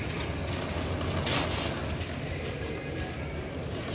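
Shopping trolley rolling and rattling over a store floor, with a brief louder clatter about one and a half seconds in.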